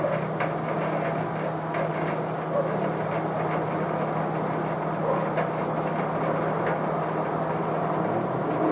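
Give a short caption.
Steady rain heard through a closed window, muffled, with scattered drops ticking against the glass and a constant low hum underneath.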